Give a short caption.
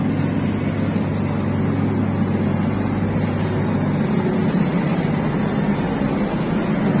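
Asphalt paver's diesel engine running steadily with a low hum as the machine lays asphalt.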